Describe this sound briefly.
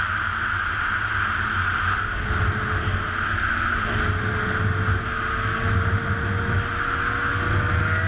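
Steady wind roar and road noise at speed, with a Honda CBR1000RR sport bike's engine note rising and falling faintly underneath.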